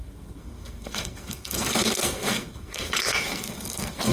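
Hands squeezing and pressing a slab of store-bought glitter slime with foam beads mixed in, making squelching noises in irregular bursts that start about a second in.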